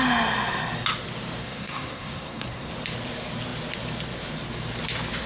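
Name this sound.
scissors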